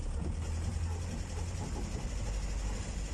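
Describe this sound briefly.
Truck engine running with a steady low rumble.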